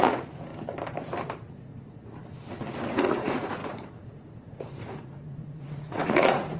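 Cardboard cereal box being handled and turned over, rustling in about five short bursts.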